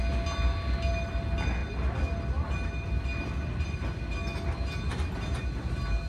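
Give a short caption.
Cumbres & Toltec K-36 narrow-gauge steam locomotive No. 487 rolling slowly past at close range, hissing steadily, with several steady tones over the hiss.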